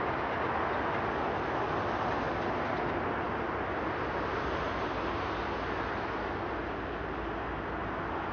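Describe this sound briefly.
Boeing 777-200ER's twin jet engines running at power, a loud, steady rush of jet noise as the airliner moves along the runway.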